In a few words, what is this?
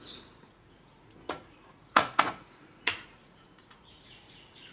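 spoon stirring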